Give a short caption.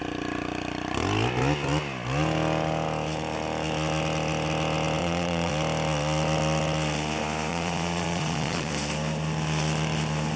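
Gas-powered string trimmer idling.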